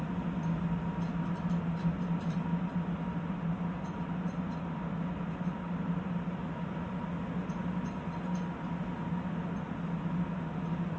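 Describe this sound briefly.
Steady running noise heard inside a Sapporo Municipal Subway Tozai Line 8000-series rubber-tyred train car travelling through a tunnel. A constant low hum carries a faint steady whine on top, and the level holds even throughout, as the train runs at a steady speed.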